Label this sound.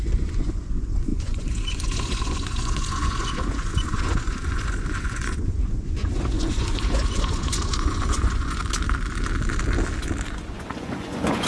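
pouring water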